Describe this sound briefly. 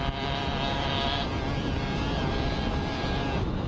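Small two-stroke racing moped engine heard from onboard, revving hard: its pitch climbs through each gear and drops back again and again at the shifts and when the throttle is eased for the bends.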